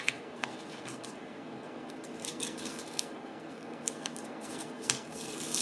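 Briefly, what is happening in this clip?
Cardboard backing being peeled and torn off a thin plywood panel by hand: short, scattered scratchy tearing sounds.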